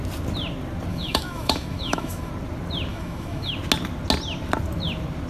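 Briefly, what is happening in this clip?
Wooden mallet striking a metal punch held on leather over a wooden block, punching out a leather carving.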